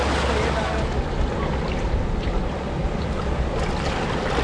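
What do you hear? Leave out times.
Sea waves breaking gently on a rocky, sandy shore, a steady wash of noise, with wind rumbling on the microphone.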